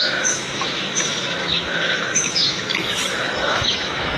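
Small birds chirping faintly: repeated short high chirps at irregular intervals over a faint steady background hiss.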